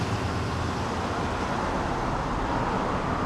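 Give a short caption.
Road traffic: a motor vehicle passing close by.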